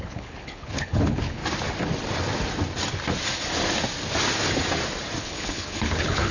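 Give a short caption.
Clear plastic bags and sheeting crinkling and rustling as trash is rummaged by hand, with cardboard and paper shifting and a few sharper clicks and knocks.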